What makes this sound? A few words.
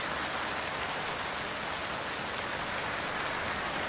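rain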